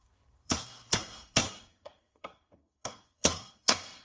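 Hammer blows on a steel punch, driving a seized bushing out of a CFMOTO ATV/UTV A-arm: two groups of three hard metallic strikes, with a few lighter taps in between.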